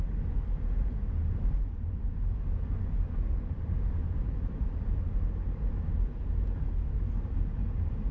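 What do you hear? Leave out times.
Steady low rumble of a car cruising on a highway, heard inside the cabin: tyre and road noise with the engine underneath.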